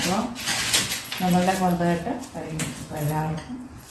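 A person speaking, in a voice that rises and falls; no other sound stands out.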